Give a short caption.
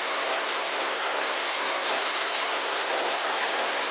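Mild rain falling steadily on a roof and the ground, a dense even hiss of many small drops with no change in strength.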